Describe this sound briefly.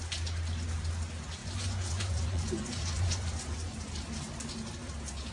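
Rain falling on pebbles and paving stones: a steady hiss with many sharp, irregular drop ticks, over a low steady hum.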